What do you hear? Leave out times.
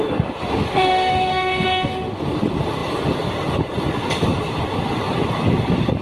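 Passenger train running at speed, heard from an open coach doorway: wheels rumbling and clattering on the rails with wind rushing past.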